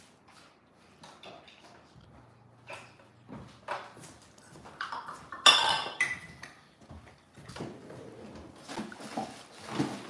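Small plastic toy pieces and play-dough tubs being handled, clicking and knocking on a stone countertop, with scattered light taps and one sharp clatter about five and a half seconds in.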